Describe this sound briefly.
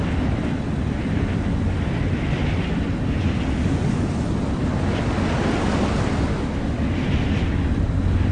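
Wind and sea swell on a ferry's open deck.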